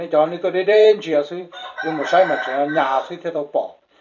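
Rooster crowing loudly at close range, a long call broken by a short pause about halfway.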